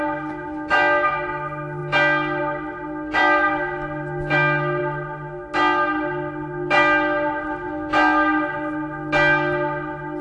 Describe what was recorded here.
La Bouille bell recorded just before eight o'clock. It's a beautiful bell for a small village.